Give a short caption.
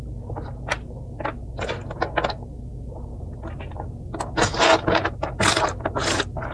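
Cardboard jigsaw puzzle pieces being handled on a table: irregular small clicks, taps and short scrapes.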